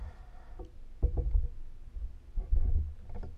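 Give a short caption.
Hunter 1896 Art Nouveau ceiling fan running with a faint steady hum, under irregular low thumps and a few clicks from the camera being handled and repositioned.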